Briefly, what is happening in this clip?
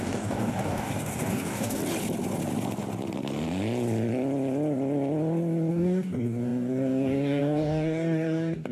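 Rally car engine revving hard as the car accelerates along a gravel stage, its pitch climbing in several steps through the gear changes.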